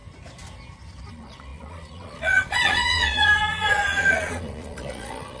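A rooster crowing once. The crow starts about two seconds in and lasts about two seconds, a short note followed by a long, slightly falling one.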